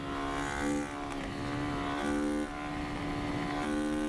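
Honda CG 160 single-cylinder motorcycle riding at a steady engine speed. Its exhaust is loud and open-sounding, like a bare pipe, because the muffler has been gutted by forcing a steel rod through it. Heard from inside the rider's helmet.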